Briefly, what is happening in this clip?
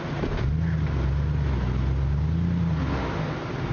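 Jeep Grand Cherokee WJ engine revving up and down again and again as the 4x4 crawls through a deep rut.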